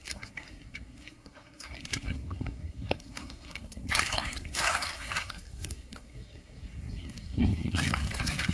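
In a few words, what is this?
water splashing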